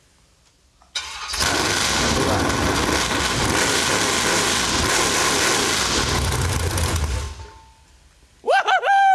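A 383 small-block Chevy stroker V8 with an Edelbrock top end, run unmuffled on open straight pipes: the starter catches about a second in and the engine runs loud for about six seconds, then shuts off. Voices cry out near the end.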